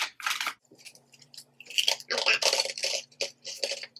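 Close-up crunching of hard, crouton-like tomato-flavoured snack pieces being chewed: a run of irregular, crisp crackles.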